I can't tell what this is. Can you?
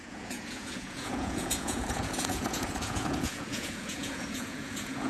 Sound effects > Vehicles
final bus 35
Bus Sound captured on iphone 15 Pro.
bus, finland, hervanta